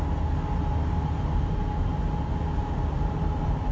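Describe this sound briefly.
Inside a moving truck's cab: steady low engine and road drone at highway speed.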